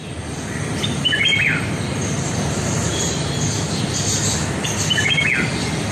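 A bird gives the same short call twice, about four seconds apart, over steady outdoor background noise.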